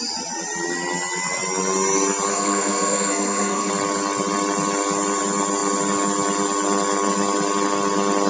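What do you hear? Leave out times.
Leica RTC360 laser scanner running a scan.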